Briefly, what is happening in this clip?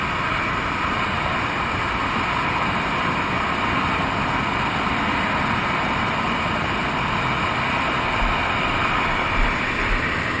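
Steady hiss of distant freeway traffic, heard through a waterproof action-camera housing.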